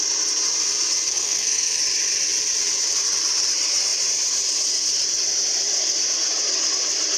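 Steady hissing rush of a BNSF freight train's locomotives and container cars rolling past on the rails, heard through a trackside webcam's microphone, with no horn and no distinct clanks.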